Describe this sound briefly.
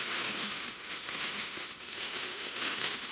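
Tissue paper crinkling and rustling as hands fold it back and pull it apart inside a shoebox.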